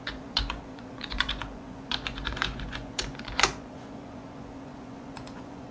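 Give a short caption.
Computer keyboard typing.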